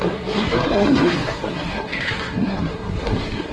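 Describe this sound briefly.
Wind buffeting the microphone in uneven gusts, with water sloshing against the hull of a boat at sea.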